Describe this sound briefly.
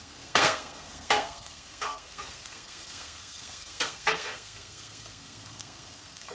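Onions and red and green peppers sizzling on a hot flat-top griddle.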